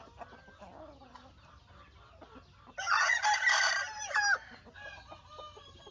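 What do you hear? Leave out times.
Roosters crowing.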